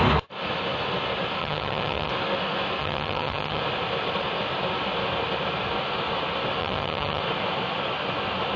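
Homemade waste-oil burner stove running, a steady rushing noise of its flame and blown-in air. The sound drops out for an instant about half a second in and again near the end, and is louder and deeper before the first break.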